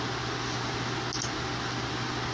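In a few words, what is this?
computer mouse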